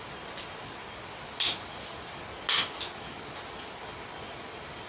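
A few short, sharp clicks in a quiet room: a faint one, then two loud ones about a second apart, the second followed at once by a softer one.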